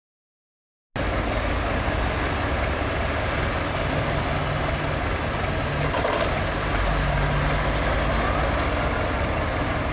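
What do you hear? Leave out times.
Diesel engines of heavy machinery, a wheeled excavator and a crawler tractor, running steadily while working in sludge, starting after a short silence.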